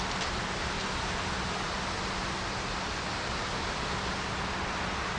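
Steady, even rushing of the Delaware River flowing over shallow riffles below, with a couple of faint ticks under half a second in.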